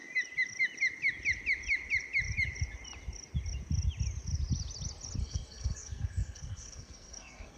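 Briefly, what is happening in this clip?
Osprey calling.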